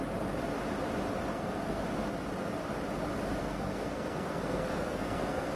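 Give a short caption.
Freightliner Class 90 electric locomotive passing close by, a loud steady running noise that holds without a break.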